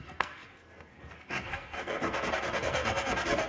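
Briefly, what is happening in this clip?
A small pad rubbed by hand over bare MDF panels, a rough scratching rub in repeated strokes.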